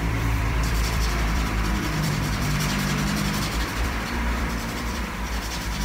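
Felt-tip marker scratching on paper in quick, repeated colouring strokes, easing off about five seconds in, over a low steady hum.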